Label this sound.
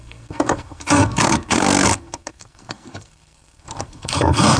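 power drill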